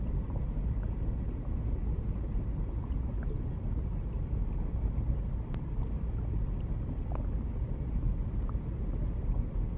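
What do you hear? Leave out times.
Steady low underwater rumble, even throughout, with faint scattered ticks and crackles over it.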